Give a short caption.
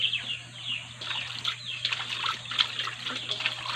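Water sloshing and trickling in a stainless steel basin as a plucked chicken is washed by hand, with irregular small splashes.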